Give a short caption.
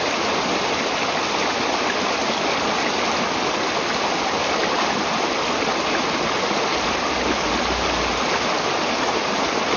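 Shallow creek running over rocks and cobbles: a steady rushing babble with no break.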